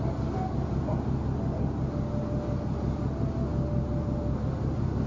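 Ferry engine running steadily under way, a constant low drone under an even rushing hiss.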